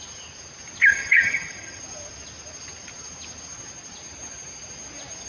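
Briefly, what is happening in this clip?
Merbah kapur bulbul in a cage giving short, sharp calls.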